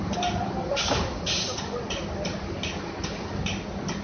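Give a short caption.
Automated conveyor machine running.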